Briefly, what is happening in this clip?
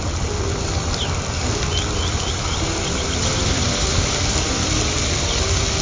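Hot oil in a propane turkey fryer pot sizzling and spattering hard as the turkey goes in, boiling over onto the burner and catching fire. The hiss grows steadily louder.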